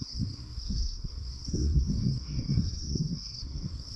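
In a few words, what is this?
insects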